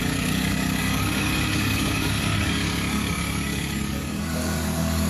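Small petrol engine of a grass-cutting machine running steadily, easing off briefly about four seconds in and then picking up again.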